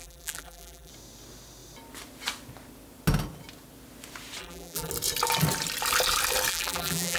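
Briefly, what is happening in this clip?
Kitchen faucet running in several spells into a stainless steel sink, with splashing and sloshing as items are rinsed and cherry tomatoes are swished by hand in a water-filled basin. A few sharp knocks from things being handled at the sink.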